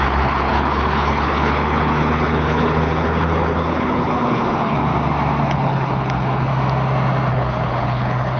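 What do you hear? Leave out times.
DAF CF truck's diesel engine running as the tractor unit pulls a low-loader trailer slowly past.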